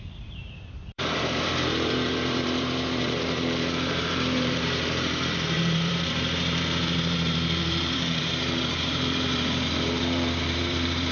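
Gas-engine vibratory plate compactor running steadily, packing down the gravel base of a paver walkway trench; it cuts in suddenly about a second in.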